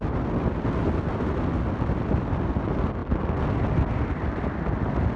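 Heavy wind buffeting a phone microphone: a loud, rough rumble that starts abruptly just after the start and cuts off suddenly near the end.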